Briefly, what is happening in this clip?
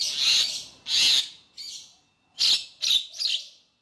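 Javan myna calls from a bird-trapping lure recording: a fast, uneven string of short harsh chirps and whistles.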